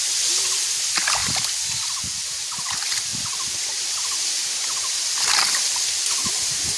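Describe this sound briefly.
Shallow muddy stream water trickling past, with a few splashes and knocks as a bamboo kulo basket is worked in the water.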